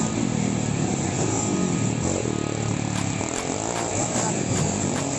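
Motorcycle engine on a dirt race track revving up and easing off again and again, its pitch rising and falling as the rider works the throttle.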